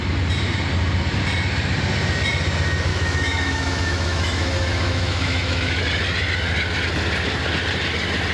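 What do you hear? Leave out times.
Amtrak passenger train with a diesel locomotive approaching and passing close by.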